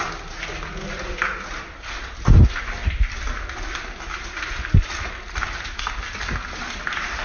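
Footsteps and shuffling of people walking through a narrow earthen tunnel. There is a loud low thump a little under two and a half seconds in and a smaller one about four and a half seconds in.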